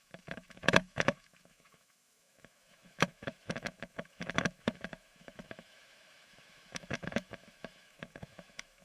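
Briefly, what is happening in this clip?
Mountain bike clattering down a rough dirt trail, heard through a helmet-mounted camera: bursts of rapid knocks and rattles as it runs over bumps, with short quieter stretches between.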